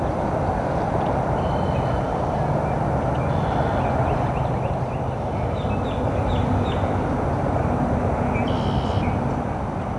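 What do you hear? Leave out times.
Outdoor ambience: a steady hiss with scattered bursts of rapid, high-pitched chirping from small animals.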